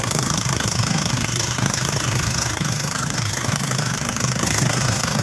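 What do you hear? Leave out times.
A small boat's motor running steadily under way, a continuous low chugging engine note.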